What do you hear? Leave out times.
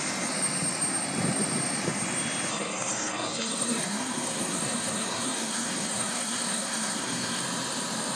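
Helicopter running on the ground with its rotor turning: a steady turbine whine over rotor and engine noise.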